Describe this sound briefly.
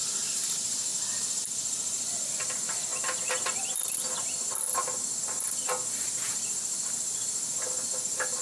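Scattered light metallic clinks and taps as the oil drain plug is threaded back into the oil pan and snugged down by hand, over a steady high-pitched buzz.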